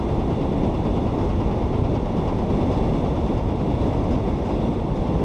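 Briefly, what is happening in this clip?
Solar race car at speed, heard from its cockpit: a loud, steady rumble of tyres and wind.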